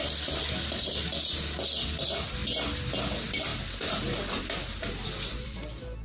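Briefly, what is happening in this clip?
A metal ladle stirring a pot of freshly tempered chicken curry, the hot tempering oil sizzling.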